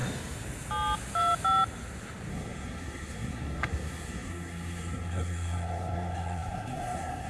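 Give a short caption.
Freight train of autorack cars rolling past on the rails, a steady rumble that fades as the train moves away.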